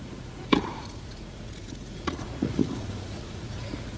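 Tennis ball being struck by rackets and bouncing on a grass court during a rally: sharp pocks, two strong ones close together at first, then softer ones about two to three seconds in.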